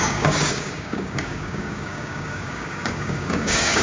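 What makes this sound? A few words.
blow moulding machine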